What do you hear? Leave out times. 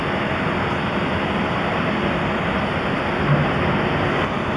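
Steady hiss of escaping steam from a 2-8-0 steam locomotive, with no chuffing rhythm.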